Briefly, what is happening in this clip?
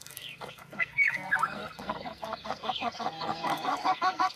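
Poultry calling: a long run of rapid clucks.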